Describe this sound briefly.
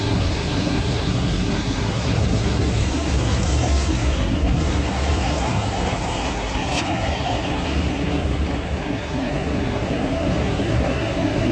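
Automatic drive-through car wash working over the car, heard from inside the cabin.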